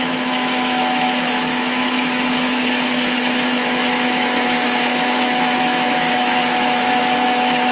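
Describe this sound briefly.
Preethi Zodiac mixer grinder running steadily at speed, with a constant motor whine over the whirr of the blades grinding sautéed greens, coconut and spices with curd into a wet paste in its steel jar.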